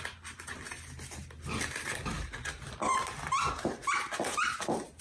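A pet dog making a run of short, high squeaks, five or so within about two seconds in the second half, each one rising sharply in pitch.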